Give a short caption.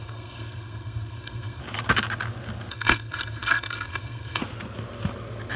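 Plastic VHS clamshell case being handled.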